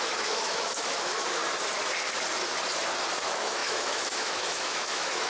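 Steady rain falling, an even hiss flecked with many small drop ticks.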